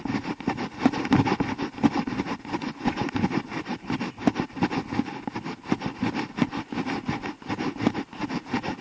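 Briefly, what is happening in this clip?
Steady rough rumbling from wind and jostling on a running action camera's microphone.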